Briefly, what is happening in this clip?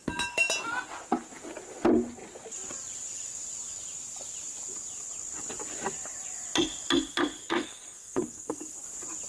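Hammer driving nails into wooden planks.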